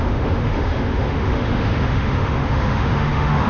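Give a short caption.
Road traffic passing close by on a two-lane road: cars and vans going by one after another.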